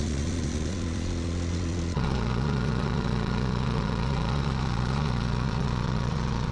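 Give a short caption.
Small petrol-engine portable water pump starting up.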